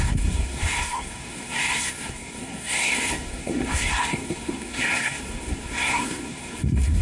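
Goat being milked by hand: short hissing squirts of milk into a pail, about one a second. Low bumps at the start and near the end.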